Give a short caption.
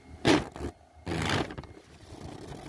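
Small electric desk fan running with a steady low hum, its plastic blades shredding a thin sheet held against them in several short noisy bursts.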